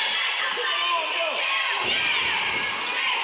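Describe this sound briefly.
A basketball bouncing and being dribbled on a gym's hard floor, the bounces echoing in the hall, amid spectators' voices and shouts.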